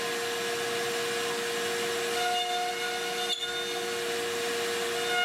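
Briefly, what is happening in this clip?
Ooznest WorkBee Z1+ CNC router running its job: the router spindle whines at a steady pitch over a steady hiss.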